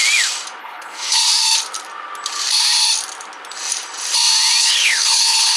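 Bare brushed DC motor of a cordless mini angle grinder, run out of its housing in about five short bursts as its repaired switch is pressed. Each burst's whine rises as the motor spins up and falls as it coasts down, showing that the switch now works.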